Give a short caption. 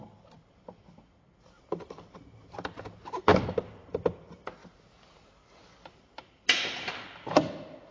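Irregular clicks and knocks of hard objects being handled, with a few louder thuds spread through.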